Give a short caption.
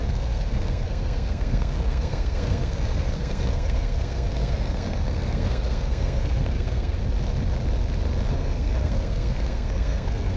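Steady low rumble of a car driving on a wet road: tyre, engine and wind noise.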